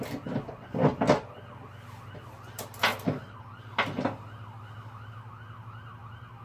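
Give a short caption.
Socket ratchet wrench clicking in quick runs of strokes on a spindle-housing nut that binds on rough threads.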